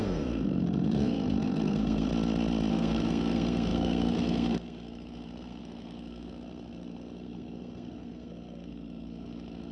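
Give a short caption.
Stihl chainsaw cutting into a tree trunk at full throttle, its pitch dipping as the chain loads up in the wood and climbing back again several times.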